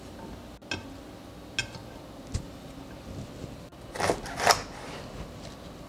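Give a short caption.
Chef's knife knocking on a wooden cutting board in scattered, irregular strokes as bell peppers are diced.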